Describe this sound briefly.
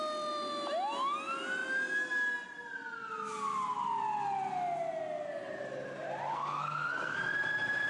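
Fire engine and rescue ambulance sirens sounding as they respond. Wailing tones rise quickly and fall slowly, and alternating two-tone patterns follow.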